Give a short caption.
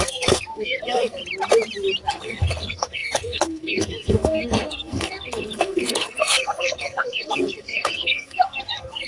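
Francolin (teetar) chicks calling over and over in short chirps and peeps, with frequent sharp clicks and taps among the calls.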